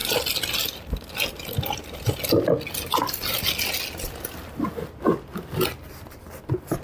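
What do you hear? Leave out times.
Clear plastic bag crinkling and rustling in bursts as a ceiling fan motor is pulled out of it and out of a cardboard box, with scattered light knocks from handling.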